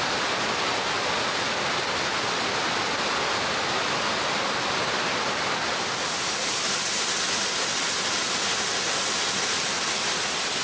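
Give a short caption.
Rain-swollen waterfall in full spate: a loud, steady rush of falling water.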